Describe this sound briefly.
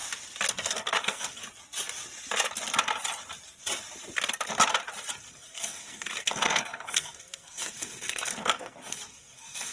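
Sand and gravel being scraped with a hand hoe and shaken through a wire sifting screen.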